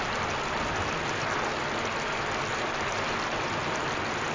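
Drumstick and moong dal badi curry cooking in an open kadai on a gas stove: a soft, steady, even hiss with no single pops standing out.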